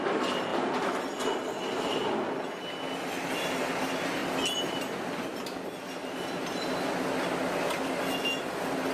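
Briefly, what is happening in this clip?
Fish-processing machinery running: a steady mechanical hum and rattle, with short high metallic squeals and clinks now and then.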